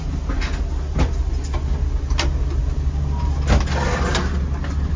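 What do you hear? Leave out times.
Steady low hum of a Caltrain gallery passenger car.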